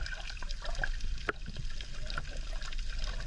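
Underwater sound picked up by an action camera's submerged housing: a steady low water rumble with scattered sharp clicks and crackles.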